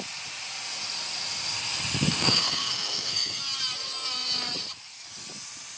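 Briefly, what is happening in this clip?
Angle grinder with a cutting disc slicing through the rusted steel sliding-door sill of a VW T4 van. Its whine rises and falls in pitch as the disc bites, with several brief breaks where the cut pauses.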